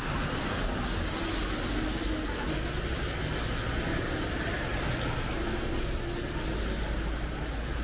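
Road traffic on a rain-wet city street: car engines and tyres on the wet road make a steady rumble. The rumble grows louder near the end.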